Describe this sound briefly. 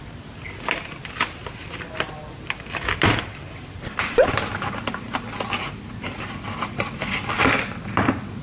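Food packaging handled on a counter: a string of sharp clicks, taps and crinkles as a milk carton and a plastic yogurt cup are handled and set down and the cup's plastic lid is pulled off.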